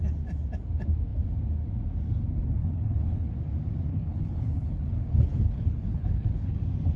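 Steady low road-and-engine rumble of a car driving, heard from inside the cabin.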